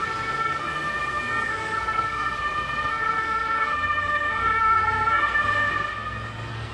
Nauener Platz, Wedding, Berlin, Deutschland - 2013-01-03 Nauener Platz, Berlin - Noise Barrier
Nauener Platz in Berlin was recently remodeled and reconstructed by urban planners and acousticians in order to improve its ambiance – with special regard to its sonic properties. One of the outcomes of this project is a middle-sized noise barrier (gabion wall) reducing the crossroads’ traffic noise on the playground by 3 dB. Starting below the noise barrier, I lifted the microphone over the wall while recording and dropped it below again.
Berlin, Germany